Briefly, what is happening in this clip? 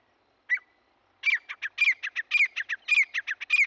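Grey francolin calling.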